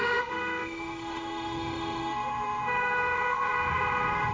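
Hunting hounds howling in chorus, several long drawn-out howls overlapping, one rising, holding and then falling away near the end.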